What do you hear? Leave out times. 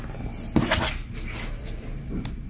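Scattered light clicks and knocks from a battery LED puck light being handled on a cutting mat.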